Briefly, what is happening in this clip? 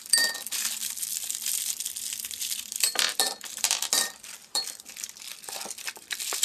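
Cellophane candy wrappers crinkling continuously as peppermint hard candies are unwrapped by hand, with frequent sharp clinks of the candies dropping into glass wine glasses.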